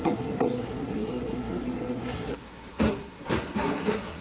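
Restaurant room noise: a steady hum with two light knocks early on, then, after the hum drops away about two and a half seconds in, four sharper knocks and clatters, the first of them the loudest.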